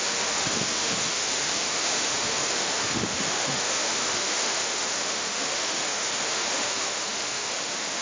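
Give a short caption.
Cyclone-force wind blowing hard through trees as a steady, loud rushing roar, buffeting the microphone.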